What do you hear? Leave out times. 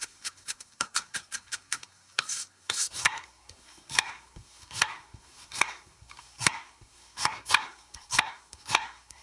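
Chef's knife chopping onion and cucumber on a wooden cutting board.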